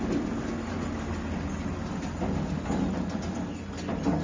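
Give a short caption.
Diesel engines of excavators and tractors running steadily.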